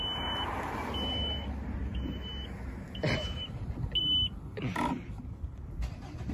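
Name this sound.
electric shopping cart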